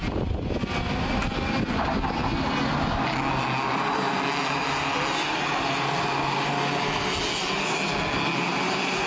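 Several KF2 racing karts' 125cc two-stroke engines running hard together as a pack passes, a dense, steady, overlapping whine that thickens about three seconds in.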